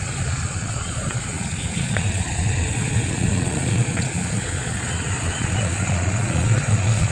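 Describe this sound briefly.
Steady rural outdoor ambience: an even high hiss with a low rumble underneath and a few faint ticks.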